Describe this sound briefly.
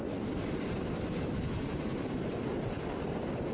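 Passenger train running on the rails, heard from an open carriage window.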